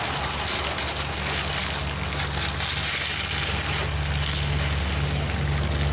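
Soft crinkles and rustles of thin plastic food-prep gloves as the hands handle a peeled banana and split it with a knife, over a faint steady low hum that sets in about half a second in.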